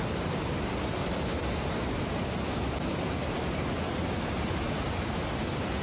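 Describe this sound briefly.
Fast mountain stream rushing over boulders and rocks: a steady, unbroken rush of white water.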